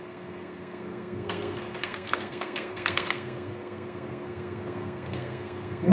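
Typing on a computer keyboard: a quick run of keystrokes about one and a half seconds in, lasting about a second and a half, then a single click later on. A short rising tone near the end, over a faint steady hum.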